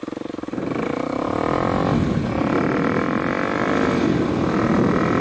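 Kawasaki KLX 300's single-cylinder four-stroke engine through a Delkevic carbon slip-on exhaust, going from a low, slow putt to pulling hard through the gears. The pitch climbs and the engine grows louder, with two brief dips at the upshifts.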